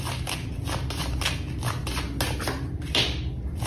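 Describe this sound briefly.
An oracle card deck being shuffled by hand.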